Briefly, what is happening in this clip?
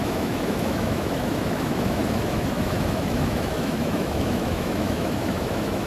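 River water rushing over rocks and pouring through wooden sluice boards, a steady, even rush.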